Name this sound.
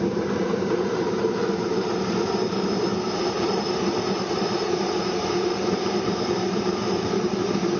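turbine engine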